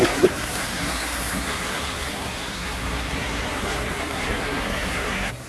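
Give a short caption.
Steady wind and rain noise buffeting a phone microphone outdoors.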